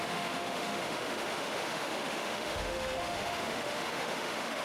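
Snowmelt stream rushing over small stepped cascades: a steady, even rush of running water.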